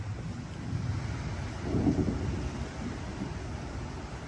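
Rolling thunder rumbling low, swelling to its loudest about one and a half seconds in and then slowly dying away.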